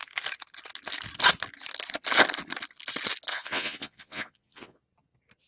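A trading-card pack wrapper being torn open and crinkled by hand in a run of crackling tears and crumples, which stop about four and a half seconds in.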